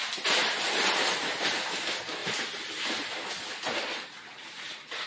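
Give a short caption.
Crumpled kraft packing paper rustling and crinkling as hands dig through a cardboard box.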